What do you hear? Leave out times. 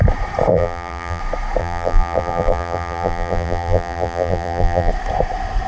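Underwater sound picked up by a camera in its waterproof housing: many small irregular clicks and crackles over a low rumble, with faint steady tones that slowly sink in pitch.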